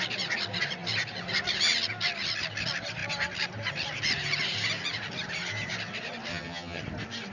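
A flock of gulls calling over the water, many short squawking calls overlapping without a break.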